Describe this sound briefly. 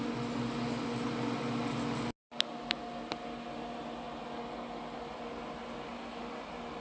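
Steady hum of a small electric motor, with a clear low tone.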